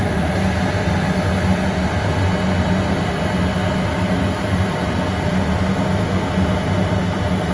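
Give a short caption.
Okamoto surface grinder running, a steady low hum with hiss as the table carries the magnetic chuck past a dial test indicator.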